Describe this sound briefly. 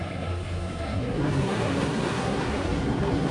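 Inside a skydiving plane's cabin: steady low drone of the propeller aircraft's engine.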